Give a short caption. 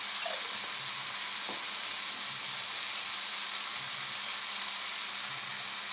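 Chopped tomatoes frying in oil in a pan, a steady sizzling hiss, with a few light knocks of a utensil against the pan.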